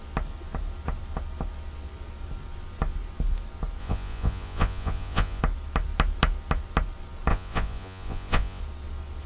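Soft oil pastel stick tapping and dabbing in short strokes on a black-painted MDF board: a run of light clicks, about three a second at their thickest, with a low rumble of hand and table handling underneath.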